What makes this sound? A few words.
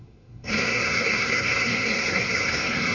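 coffee grinder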